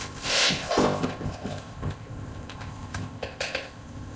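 Duct tape being rubbed and pressed down by hand over a water hose onto a plastic kayak hull: crinkling and rasping, loudest in one longer rub about half a second in, followed by scattered light taps and rubs.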